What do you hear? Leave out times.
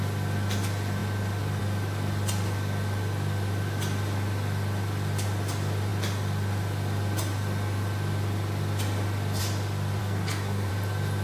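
Steady low hum of a vacuum RF roller body-contouring machine's suction pump running, with a faint regular pulsing over it and scattered light clicks.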